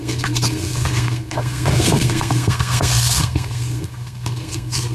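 A coloring-book page being turned by hand: faint paper rustling and light taps, with a soft swish of the page about three seconds in.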